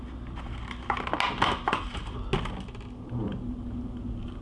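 Hard plastic clicking and clattering as a small turtle shipping container is handled and opened, with a quick burst of sharp clicks about half a second in and a last couple of clicks a little later.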